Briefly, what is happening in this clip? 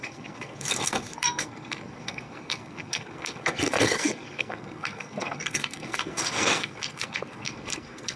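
Close-up eating sounds of people eating chicken and egg biryani by hand: chewing and mouth sounds.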